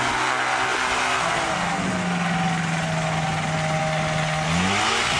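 Small single-engine propeller plane's engine and propeller running as it taxis close past on snow; the engine note holds steady for a few seconds, then rises as it revs up about four and a half seconds in.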